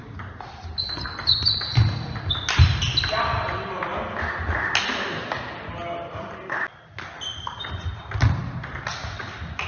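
Table tennis rally: the ball clicking off the paddles and the table in quick, irregular knocks.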